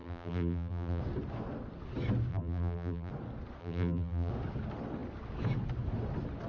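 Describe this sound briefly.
Two-man rowing shell being rowed hard at about 35 strokes a minute.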